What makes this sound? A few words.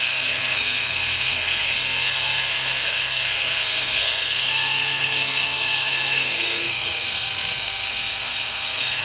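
angle grinder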